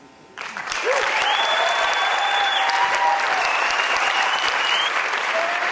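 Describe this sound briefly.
A theatre audience applauding, with shrill whistles and whoops over the clapping.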